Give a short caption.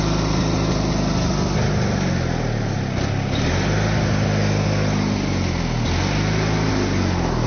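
LT1650 riding lawn tractor's 18-horsepower twin-cylinder engine running steadily as the tractor drives.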